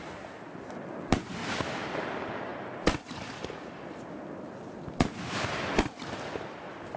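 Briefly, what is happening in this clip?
A 50 mm F4 firework cake (battery) firing shot after shot.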